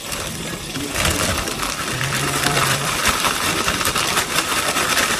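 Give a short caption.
White snapper fillets sizzling and crackling in hot oil in a cast-iron skillet.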